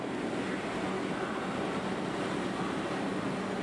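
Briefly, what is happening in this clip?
Bombardier R62A subway train running out of the station: a steady rumble and hiss of steel wheels on rail.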